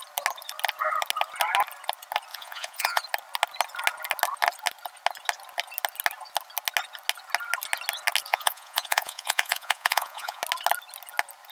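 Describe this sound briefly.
Quick, irregular clicking and tapping of small square resin diamond-painting drills as tweezers pick them up and press them onto the adhesive canvas.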